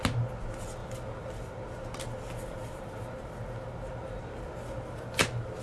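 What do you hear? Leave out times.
Trading cards being handled.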